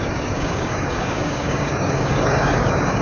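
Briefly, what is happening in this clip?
Diesel locomotive hauling a passenger train alongside a station platform, its engine rumble growing steadily louder as it approaches.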